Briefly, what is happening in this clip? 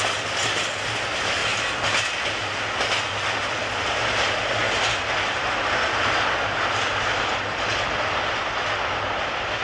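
Freight train of tank wagons rolling past over jointed track and points.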